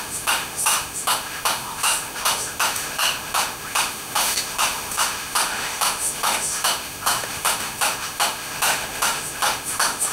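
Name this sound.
golf ball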